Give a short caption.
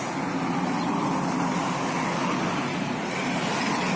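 Road traffic going by: cars and heavier vehicles passing in swells.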